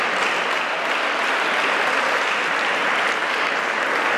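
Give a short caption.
Audience applauding steadily, an even, unbroken clapping of many hands after a choir performance ends.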